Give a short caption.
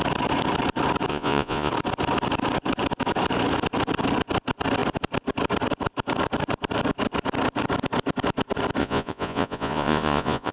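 A 1.6-litre Volkswagen inline-four turbo-diesel running steadily and loudly on a test stand just after starting. The engine has badly worn cylinder walls and is burning oil.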